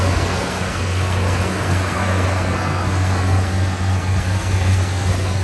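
A steady low engine drone, with a wash of small waves breaking on the sand.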